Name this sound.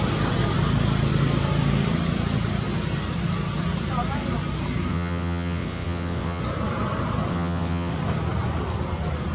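outdoor ambience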